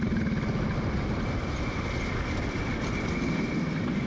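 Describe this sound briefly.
Briggs & Stratton LO206 single-cylinder four-stroke kart engine running steadily under the onboard camera, with wind rushing on the microphone as the kart moves.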